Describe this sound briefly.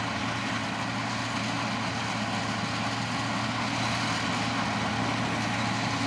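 Sugarcane harvester working a cane row: a steady diesel engine drone with the chopping and elevator noise, together with the truck running alongside being loaded, growing gradually louder.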